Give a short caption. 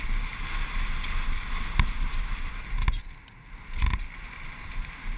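Wind rushing over a helmet camera's microphone at riding speed, with frequent low thumps and rattles from a chainless Specialized Demo downhill mountain bike running over a bumpy dirt trail.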